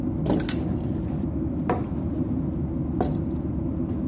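LEGO Technic airliner model's plastic landing-gear wheels touching down on a wooden tabletop: three short clacks about a second and a half apart, over a steady low hum.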